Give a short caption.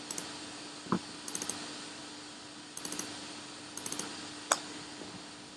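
Computer mouse and keyboard clicks: short, faint clicks, some single and some in quick runs of two or three, over a faint steady hum.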